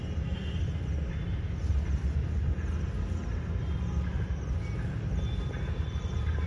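Outdoor background sound: a steady low rumble with faint thin high tones now and then.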